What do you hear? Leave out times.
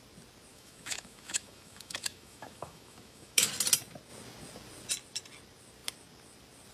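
A hoof knife paring horn from a horse's hoof sole and frog: scattered short, sharp slicing scrapes.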